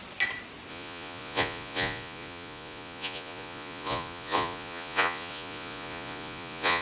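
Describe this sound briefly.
Light hammer taps on a steel anvil, irregularly spaced, some ringing briefly, with small clinks of steel tongs. The hammer is bending the hot steel stem of a small forged leaf around into a loop.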